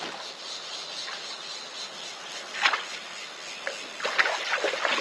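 A hooked trout splashing at the surface of the water, with one sharp splash about three seconds in and a quick run of splashes near the end. Under it is the steady wash of the brook.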